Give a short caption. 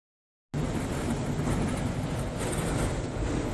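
Steady road and engine rumble from inside a car's cabin at highway speed.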